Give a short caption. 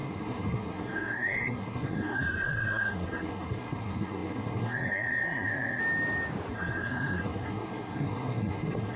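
Drowsy Indian ringneck parrot whistling a repeated phrase of clear notes.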